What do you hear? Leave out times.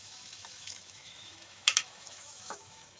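Onion and spice masala frying in oil in a stainless steel kadai, stirred with a spatula that knocks and scrapes against the pan in sharp clicks.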